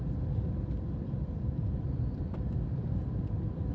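Steady cabin noise inside an Airbus A321 airliner on landing approach: engine and airflow rumble with a steady hum running through it.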